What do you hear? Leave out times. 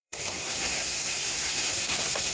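HTGF-50 automatic tube filling and sealing machine running: a steady hiss of compressed air with mechanical clicks.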